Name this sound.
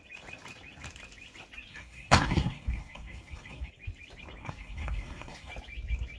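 footsteps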